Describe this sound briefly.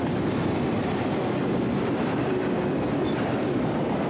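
Double-stack intermodal container well cars of a freight train rolling past close by: a loud, steady rumble and clatter of steel wheels on rail, with occasional sharper clicks.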